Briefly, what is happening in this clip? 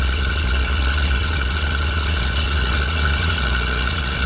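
International Harvester 1455 tractor's diesel engine running while driving, heard from on top of the bonnet just behind the exhaust stack.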